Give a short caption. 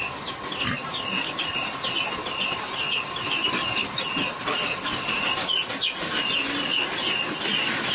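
Outdoor ambience.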